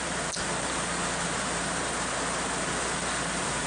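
Window air conditioner running with a steady whooshing hum, and a single brief click about half a second in.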